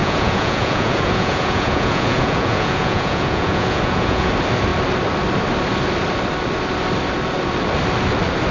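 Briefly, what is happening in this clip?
Airflow rushing over the microphone of a camera on board a Bixler 3 electric RC airplane in flight, under the faint steady whine of its motor and propeller.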